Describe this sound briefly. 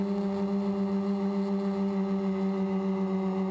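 RC multirotor's electric motors and propellers running with a loud, steady whine as it flies low.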